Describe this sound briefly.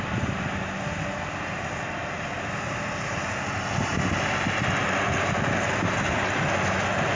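Hydraulic excavator's diesel engine running steadily as it loads hard clay and rock into a steel dump truck body.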